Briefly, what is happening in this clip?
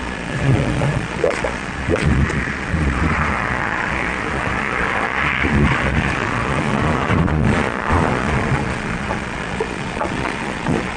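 Outdoor ambience with scattered sharp clicks.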